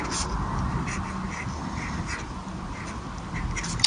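Fountain pen with a fine flex nib writing on Rhodia paper: faint, soft scratching of the nib strokes. A single sharp click about four seconds in, as the pen comes off the page.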